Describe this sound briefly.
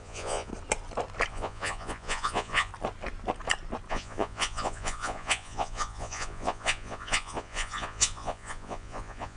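Close-miked chewing and biting of firm, sauce-dipped sea snail meat: dense, rapid crunchy clicks throughout.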